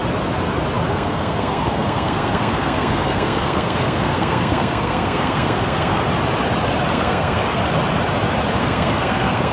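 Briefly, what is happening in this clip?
Waterfall.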